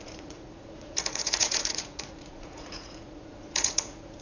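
Small drops of tempered chocolate clattering as they are tipped in to seed melted chocolate for tempering. One rattle lasts just under a second about a second in, then two brief rattles come near the end.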